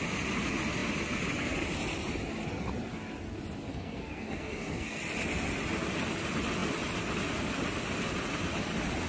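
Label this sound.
water splashing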